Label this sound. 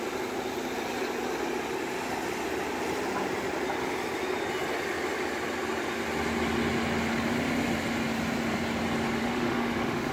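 excavator engine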